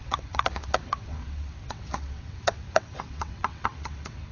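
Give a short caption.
Cleaver chopping small fish on a round wooden chopping block, cutting off their heads.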